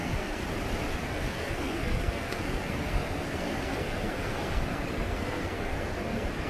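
Fast, muddy river rushing through rapids: a steady, even rush of turbulent water.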